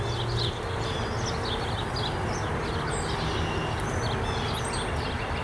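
Honeybees buzzing steadily around an open, busy hive, with birds chirping in the background.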